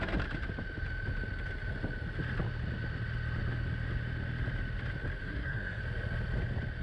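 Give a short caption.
Motorcycle engine running at a steady cruising pace.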